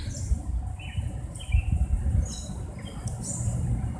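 Small birds chirping: short, high calls scattered through, over a low rumble.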